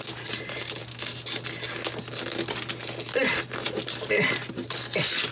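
White wrapping paper rustling and tearing in a string of short rips and crinkles as a sticker seal is picked at and peeled open.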